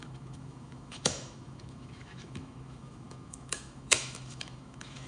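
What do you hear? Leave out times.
Tarot cards handled and flipped by hand: a scattering of sharp card snaps and clicks.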